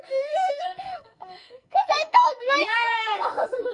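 A girl laughing hard in high-pitched, wavering squeals, in two bouts, the second longer.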